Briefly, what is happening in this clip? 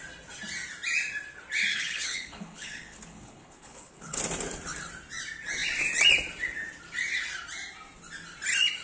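A colony of cockatiels chirping and calling in rapid, overlapping bursts, with wing flaps as birds flutter between perches.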